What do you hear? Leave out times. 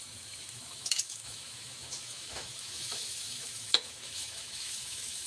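Kembang goyang batter deep-frying in hot oil in a wok.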